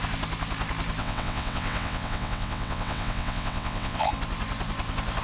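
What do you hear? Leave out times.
Helicopter hovering, its rotor blades chopping steadily.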